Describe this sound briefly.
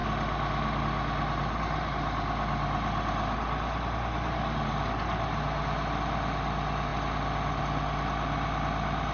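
1979 John Deere tractor's diesel engine running steadily while the tractor drives and works its front loader.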